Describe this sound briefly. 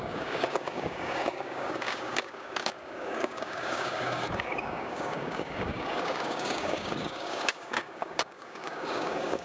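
A monkey screeching in about seven short, quick shrieks.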